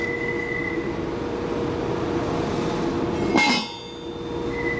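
Steady machine hum with a low drone. About three and a half seconds in comes a single sharp metallic clink with a short ring as the sand-cast brass part is knocked against the workbench while it is turned over.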